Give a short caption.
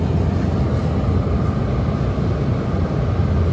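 Steady low roar of a forced-air diesel burner firing into a horizontal carbonization furnace to preheat it.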